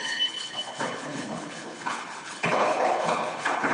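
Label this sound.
metal rubbing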